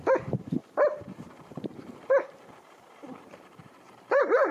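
A dog giving short play barks while wrestling with another dog: about six brief barks, unevenly spaced, with two in quick succession near the end.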